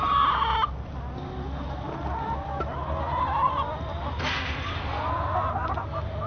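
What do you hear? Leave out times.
A flock of chickens clucking, many short calls overlapping.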